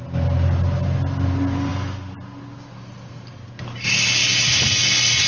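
Small electric screwdriver driving a screw into an RC crawler chassis, its motor whirring steadily for about two seconds. About three and a half seconds in, a louder hissing rasp lasts a second and a half, with a short one again near the end.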